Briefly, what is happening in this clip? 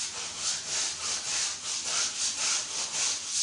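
A stiff hand scrub brush scrubbing ceramic bathroom floor tiles in quick back-and-forth strokes.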